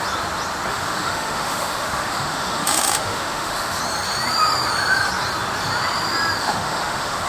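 Steady outdoor background noise with faint, high, drawn-out bird calls in the second half and a short hissing burst about two and a half seconds in.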